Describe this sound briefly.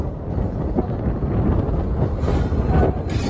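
Begampura Express passenger train running on the track, heard from on board as a loud, steady rumble and rattle.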